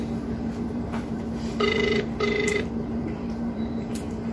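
Phone ringback tone played through a mobile phone's speaker while a call is being placed: pairs of short beeps about three seconds apart. A steady low hum runs underneath.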